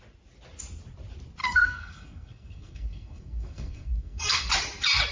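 Indian ringneck parakeet calling: one short call about one and a half seconds in, then a quick run of loud squawking calls with gliding pitch near the end.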